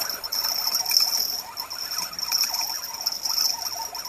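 Night insects, crickets, chirring steadily at a high pitch.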